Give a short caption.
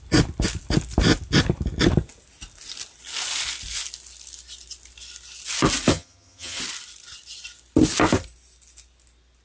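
Hand carving gouge cutting into a wooden block in bursts of quick, short scraping strokes, with pauses between the bursts and a few single sharper knocks.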